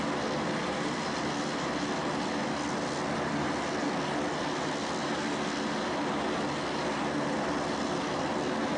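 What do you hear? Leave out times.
Aircraft engines running steadily at close range.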